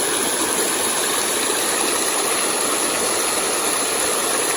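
Creek water rushing steadily over and through a hand-built rock dam, a constant splashing rush; the creek is running high and muddy after heavy rain.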